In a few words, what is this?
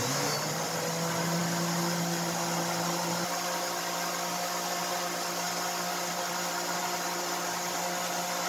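blender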